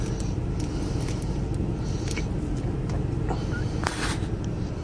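Steady low hum inside a car, with a few faint clicks and rustles from handling the food and sauce tub.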